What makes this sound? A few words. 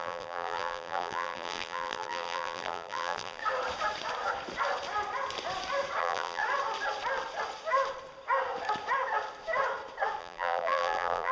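hound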